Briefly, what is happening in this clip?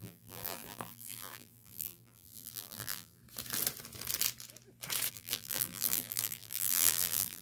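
Thin clear plastic wrap crinkling and rustling in irregular bursts as a diamond painting canvas is handled.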